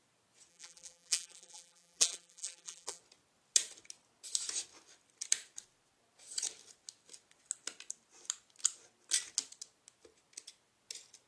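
Small items being handled and packed into a thin metal Altoids tin: irregular clicks, taps and short scrapes against the tin, a few sharper clicks standing out.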